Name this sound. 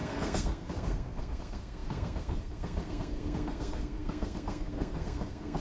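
freight train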